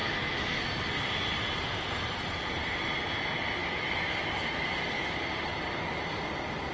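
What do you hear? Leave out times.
Airbus A319 twin jet engines at takeoff thrust as the airliner climbs away.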